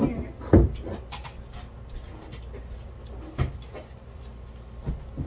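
Scattered knocks and taps of canvases and painting supplies being handled on a tabletop, the loudest about half a second in.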